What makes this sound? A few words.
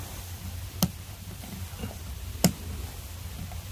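cartridges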